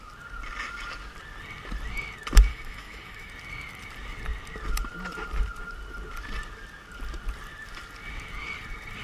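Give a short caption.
Skis sliding and scraping over snow through a glade.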